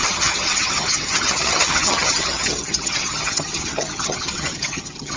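Shallow pond water splashing and trickling as a fishing net full of small fish is worked by hand, with many small irregular splashes and drips.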